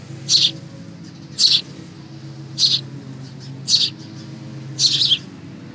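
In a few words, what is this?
bird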